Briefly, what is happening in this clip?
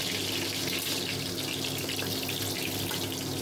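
Pork belly cubes sizzling steadily in hot oil in a stainless steel pot, with a few sharp clicks of metal tongs against the pot as pieces are lifted out.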